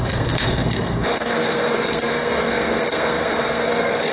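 Scattered small clicks and taps of eyeshadow palettes and pans being handled and sorted, over a faint steady hum that sets in about a second in.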